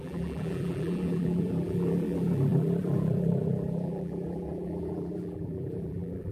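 A motor vehicle engine running, with a low steady hum that grows louder toward the middle and then eases off.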